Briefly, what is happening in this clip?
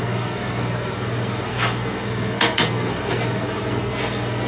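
Steady low hum of a rolled-ice-cream cold-plate machine.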